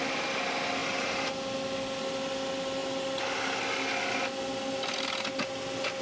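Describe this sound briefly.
Machine shop background: steady hum of running machinery with a constant mid-pitched whine. Over it come a few light metal knocks and clicks as steel bars are set on a fixtured workpiece on a horizontal mill table.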